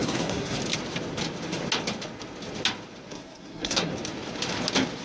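Hail and rain pelting the roof and windshield of a minibus, heard from inside the cabin: a steady patter with irregular sharp hits of hailstones, a few of them louder.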